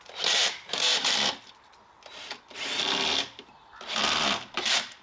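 Power drill driving screws into wooden panels in several short bursts of about half a second each, with pauses between them.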